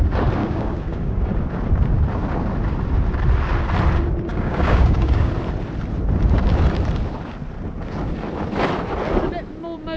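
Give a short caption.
Wind buffeting the microphone of a helmet-mounted camera, mixed with skis sliding and scraping over snow on a downhill run.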